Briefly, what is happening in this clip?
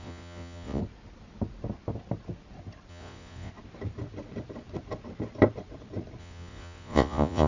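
Metal parts of a vintage Woden Quiksaw saw attachment clinking and knocking as they are handled on a wooden bench.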